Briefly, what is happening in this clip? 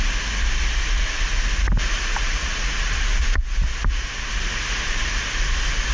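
Steady rushing of a nearby waterfall picked up on a helmet camera, with low rumble and a few short knocks from the descent against the rock.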